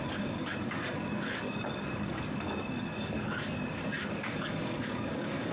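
Metal bell-type hog scrapers scraping the hair off a scalded hog's hide: several hands at once, making a steady run of short, irregular scraping strokes, a few a second.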